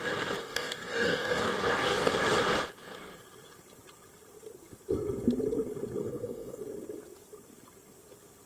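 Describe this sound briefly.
Scuba diver's regulator breathing underwater.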